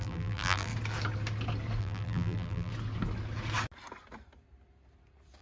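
A boat engine runs with a steady low hum, with water splashing and sloshing over it. About four seconds in it all stops abruptly, leaving only a faint, low background.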